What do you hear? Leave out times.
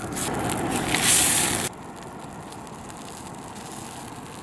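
Pot of potatoes boiling over a cooking fire: a steady hiss and crackle.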